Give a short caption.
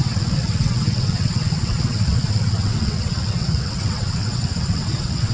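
Steady high-pitched drone of insects.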